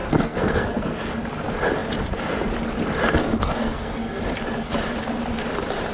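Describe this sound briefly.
Specialized Rockhopper mountain bike ridden along a dirt trail: tyres rolling over the ground, with frequent knocks and rattles as the bike goes over bumps.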